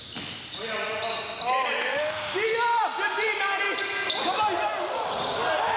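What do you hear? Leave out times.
Live pickup of a basketball game in an echoing gym: a basketball bouncing, many short sneaker squeaks on the court floor and players' shouts.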